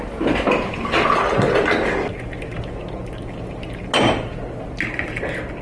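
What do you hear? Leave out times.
Small glass tea glasses, saucers and teaspoons clinking on a table as tea is served.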